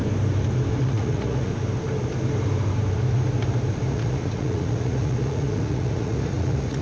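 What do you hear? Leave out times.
Steady low drone of an ATR 72's twin turboprop engines and propellers, heard inside the passenger cabin during the climb after take-off.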